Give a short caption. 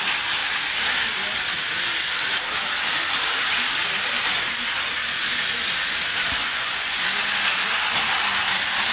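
Tyco US-1 electric slot trucks running on the plastic track: a steady whirring rattle from the small motors and gear drives.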